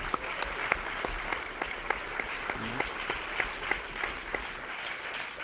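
Seated audience applauding: dense, steady clapping from a large crowd that eases off near the end.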